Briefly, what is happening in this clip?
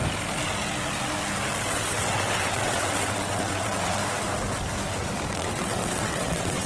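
OH-6D light helicopter flying close: rapid thudding beat of its main rotor over a steady engine hum, with a faint high turbine whine through the first part.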